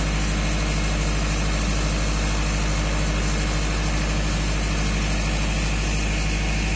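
Diesel engine of a truck-mounted loader crane running at a steady speed, a constant low hum with no revving, as it powers the crane during unloading.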